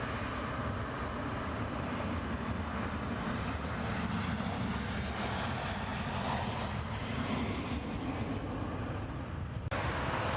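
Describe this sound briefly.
Boeing 737-800's CFM56-7B jet engines running at taxi power as the airliner rolls along: a steady low rumble with engine whine.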